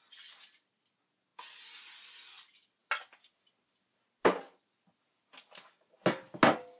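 Cooking oil spray hissing in one steady burst of about a second onto chicken wings in an air fryer basket. Several sharp knocks and clatters follow as the air fryer's basket is handled, one with a short metallic ring.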